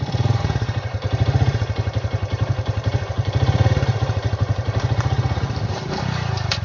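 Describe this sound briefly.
Motorcycle engine revving.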